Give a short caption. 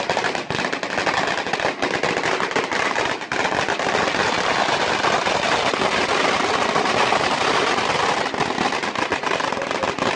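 A 100,000-firecracker belt of red-paper firecrackers burning down, a dense, unbroken string of rapid bangs that runs on without a pause.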